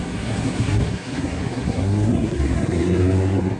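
A motor vehicle's engine running nearby, a steady low rumble with a faint hum.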